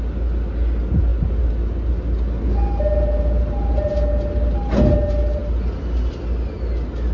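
Cabin sound of a JR 209 series 500 electric commuter car standing at a station: a steady low rumble, a two-tone door chime sounding from about two and a half seconds in, then the doors shutting with a single knock about four and a half seconds in.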